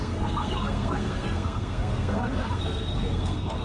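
Steady low drone of a bus engine heard from inside the passenger cabin, with people talking over it.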